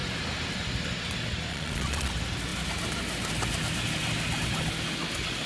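A steady low engine rumble, with a few sharp clatters of feral pigeons' wings in the middle as birds flap up around the food.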